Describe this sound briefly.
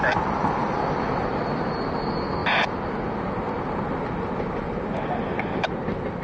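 Freight train of tank cars rolling by, with a continuous rumble of wheels on rail.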